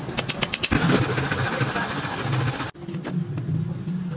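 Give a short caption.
An engine running steadily, with a few sharp taps of a hand tool on wood.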